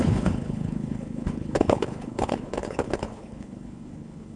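Aerial firework shell bursting with a loud boom, followed by a run of sharp pops from about one and a half to three seconds in, then fading away.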